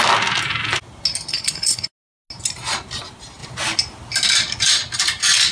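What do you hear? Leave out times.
A plastic bag of small metal antenna mounting hardware being torn open and emptied, with bolts, nuts and washers clinking out onto cardboard.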